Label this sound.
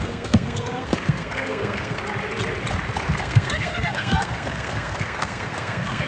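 badminton rally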